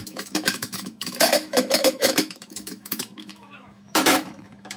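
Metal clicks and clatter of a pressure cooker lid being fitted and locked shut, a quick run of sharp knocks, over a faint steady hum.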